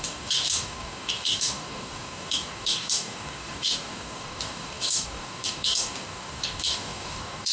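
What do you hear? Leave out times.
Small metallic clicks and clinks from handling and loading an Umarex Walther PPQ M2 ball pistol.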